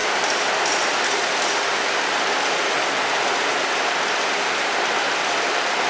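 The motor-driven pump of a nozzle-type vacuum packing machine running, a steady, even mechanical noise with a few faint light clicks about half a second in.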